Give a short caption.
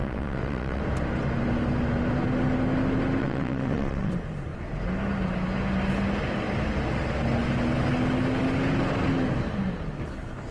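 Heavy goods lorry's diesel engine pulling away and accelerating.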